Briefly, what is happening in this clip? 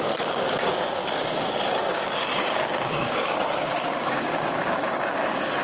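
Skateboard wheels rolling over stone paving tiles as the rider pushes along.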